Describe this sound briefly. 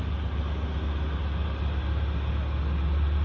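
Heavy engines running steadily, a deep low drone.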